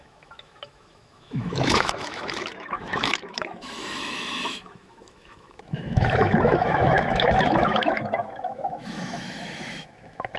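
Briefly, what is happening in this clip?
Scuba diver's regulator breathing, heard underwater: a hiss on the inhale.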